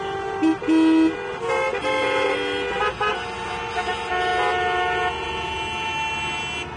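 Many vehicle horns honking at once in traffic stopped at a red signal: long overlapping blasts at different pitches, the loudest about a second in. The honking dies away near the end.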